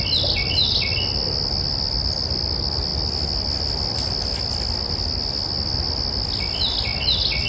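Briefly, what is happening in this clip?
Insects in the woods keep up a steady high-pitched drone.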